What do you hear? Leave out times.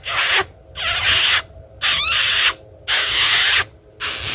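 A hunter squeaking through pursed lips to imitate a distressed rodent, a predator call meant to lure in a coyote.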